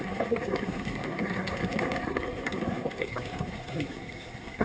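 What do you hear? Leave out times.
Underwater sound heard through a camera's waterproof housing: a steady hiss with a fine crackle of clicks, and bouts of low bubbling, typical of a scuba diver's exhaled regulator bubbles.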